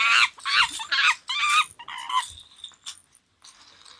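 A run of quick, high-pitched, monkey-like hooting calls over the first two seconds, then a few faint clicks and rustles of a beanbag's plastic pellets being handled.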